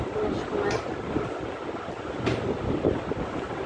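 Refrigerator door being shut, heard as a short sharp click about two and a half seconds in, over a steady low rumble of handling noise from a handheld phone camera. A smaller click comes about a second in.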